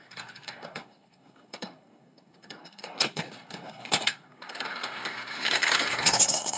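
Marbles rolling and clicking along a Gravitrax plastic marble run: scattered light clicks, a few sharp knocks, then a dense clatter of several marbles running together over the last two seconds or so.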